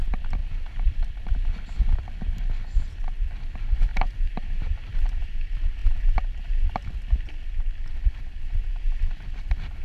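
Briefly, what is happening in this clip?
Mountain bike running fast downhill on a rough dirt track: wind buffets the camera microphone in a steady low rumble, over a hiss of tyres on the dirt and frequent sharp clicks and rattles from the bike over bumps.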